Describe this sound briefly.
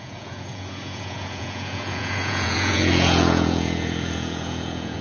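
Motor vehicle engine running steadily at a low rumble.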